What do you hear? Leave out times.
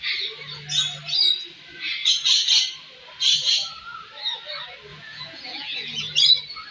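A flock of small aviary birds chirping and chattering together: many short, high calls overlap, with denser, louder bursts now and then.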